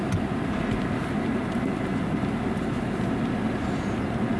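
Steady low rumble of a stationary vehicle, with one sharp click about a third of a second in.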